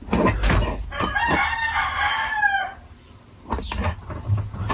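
A rooster crowing once, for about two seconds, with a few short knocks before and after it.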